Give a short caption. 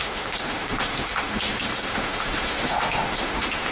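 Onion pakoda batter deep-frying in hot oil: a steady crackling sizzle of many small pops, with a louder pop now and then.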